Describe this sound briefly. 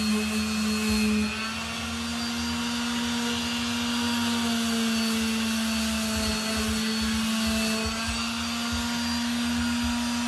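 Handheld electric sanding tool running steadily on a rusty steel step rail, its motor whine dipping briefly in pitch a few times.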